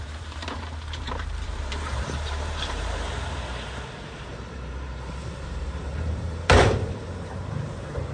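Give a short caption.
Diesel engine of a heavy earthmoving machine running, its low drone easing off and picking up again as it works.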